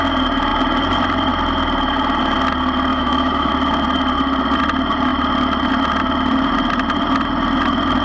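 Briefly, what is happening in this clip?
ATV engine running steadily at low trail speed.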